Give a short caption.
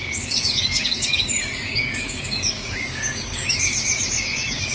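Dawn chorus: many songbirds singing at once in dense, overlapping chirps and trills, over a faint steady low rumble.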